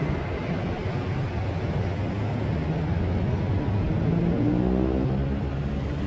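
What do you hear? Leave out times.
Street traffic heard from a moving bicycle: small motorcycle and tricycle engines running and passing, with road noise.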